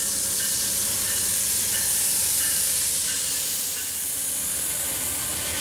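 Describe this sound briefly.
Amtrak passenger train pulling into the station.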